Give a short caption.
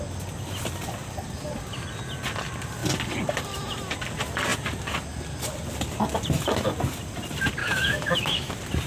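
Goats bleating now and then, with scattered scuffles and knocks, as a buck goat is brought to mount a doe in heat.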